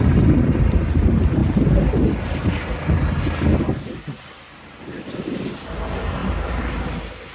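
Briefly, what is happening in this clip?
Two rescue helicopters flying past overhead, their rotors and engines making a heavy low rumble.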